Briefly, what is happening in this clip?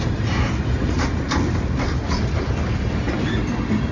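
Freight cars of a manifest train rolling past: a steady low rumble of steel wheels on rail with a running clickety-clack of wheels over the track.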